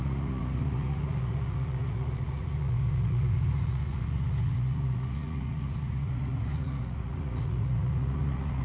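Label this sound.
engine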